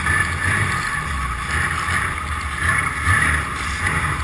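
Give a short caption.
Snowmobile engine running under way, revving up and down so that its pitch rises and falls again and again, over a steady rush of wind and track noise.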